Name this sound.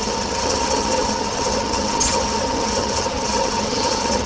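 hum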